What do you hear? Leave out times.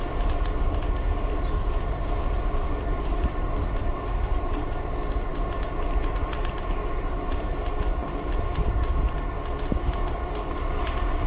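Electric bike at cruising speed: wind rumble on the handlebar microphone and tyre noise under a steady motor whine.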